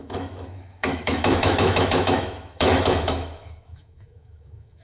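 Metal spoon knocking and scraping against an aluminium kadhai while thick pav bhaji is mixed: a quick run of knocks about a second in, then one loud knock near three seconds.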